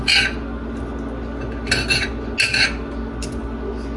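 Steak knife and fork scraping and clinking against a ceramic plate while cutting a cooked ribeye steak, in four short strokes, the loudest near the middle.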